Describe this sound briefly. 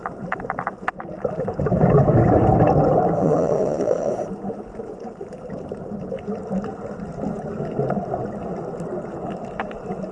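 Underwater ambience.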